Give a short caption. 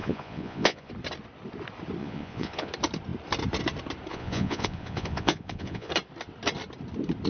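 Square aluminium mess tin being handled on a metal tabletop: a run of irregular metallic clicks and clinks from its lid and wire bail handle, with a low rumble of wind on the microphone underneath.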